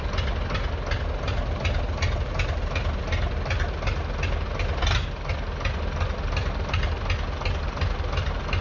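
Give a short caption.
Tractor diesel engine idling steadily.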